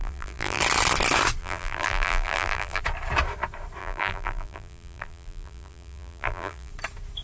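A deck of tarot cards being shuffled by hand. There is a dense rush of sliding cards about half a second in, followed by soft, irregular card clicks and rustles that thin out toward the end.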